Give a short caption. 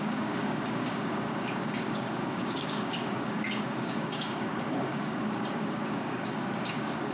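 Kitchen work sounds: a steady hiss of background noise with a few scattered knocks and clicks.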